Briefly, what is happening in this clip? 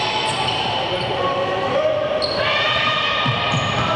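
Basketball being dribbled and bounced on a wooden court in a large sports hall, with players' shoes squeaking as they run and cut, and players calling out.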